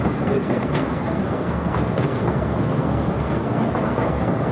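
15-inch gauge miniature train's open passenger carriages running along the track: a steady rumble of wheels on rail with scattered clicks and a few brief high squeaks in the first second.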